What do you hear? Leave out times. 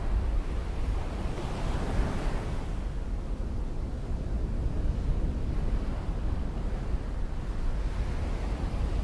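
Surf breaking on a sandy beach: a steady wash of waves that swells several times as sets come in, with wind rumbling on the microphone.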